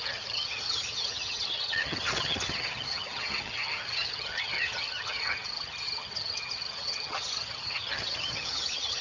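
Insect chorus: a steady high-pitched drone, with scattered short chirps over it.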